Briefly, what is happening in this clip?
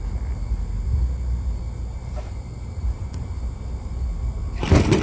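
Crickets chirping steadily throughout.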